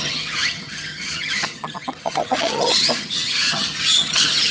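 Domestic hen clucking quietly as she feeds on scattered seed, a quick run of short clucks about two seconds in.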